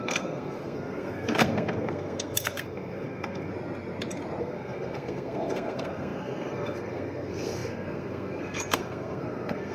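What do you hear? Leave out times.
A cordless impact driver with a socket extension runs in about eight short hammering bursts, driving 3/8-inch bolts into freshly tapped holes in a steel door frame to hold a door-stop bracket.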